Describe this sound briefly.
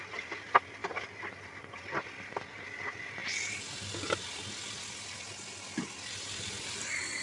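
Chicken and onions sizzling in hot oil in a pan, the sizzle swelling in several stretches, with a metal spatula scraping and knocking against the pan.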